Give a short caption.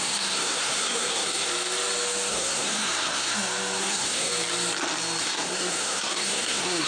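Bissell upright vacuum cleaner running over carpet, its motor tone wavering as it is pushed back and forth.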